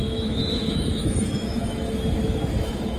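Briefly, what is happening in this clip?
London Northwestern Railway electric train standing at the platform.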